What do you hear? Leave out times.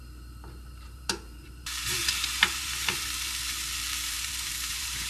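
Metal tongs clicking against a frying pan as beef short ribs go in.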